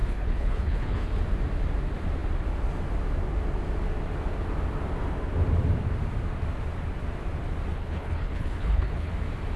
Wesel, Deutschland - Wesel, underneath rhine bridge
Underneath the Rhine bridge at Wesel. The sounds of cars crossing the bridge and resonating in the big metall architecture. Some birds chirping. First recorded without wind protection.
soundmap d - social ambiences and topographic field recordings